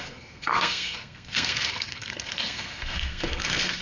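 Plastic wrapping rustling and crinkling while a bagged coffee machine is handled and set on a wooden desk, with one sharp knock just under a second in and a few softer bumps later.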